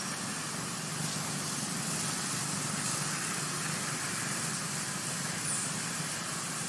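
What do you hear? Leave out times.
Steady low outdoor background rumble.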